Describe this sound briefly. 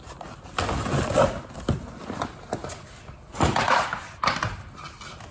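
Irregular knocks, clunks and rustling as tools and packaging are shifted about while rummaging through a cardboard pallet box.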